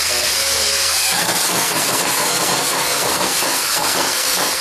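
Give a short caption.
Electric angle grinder cutting into an old upright piano, running loud and steady under load with a harsh hiss.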